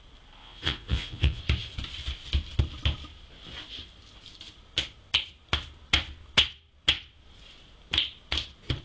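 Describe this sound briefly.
Hands patting and slapping thin msemen dough against a wooden tabletop.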